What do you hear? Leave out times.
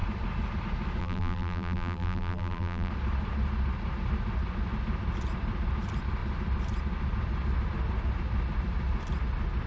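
PKP Cargo 311D diesel locomotive hauling coal wagons.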